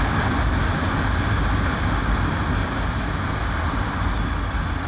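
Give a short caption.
Motorcycle riding along a mountain road, its engine and rushing wind heard together over the bike-mounted camera's microphone.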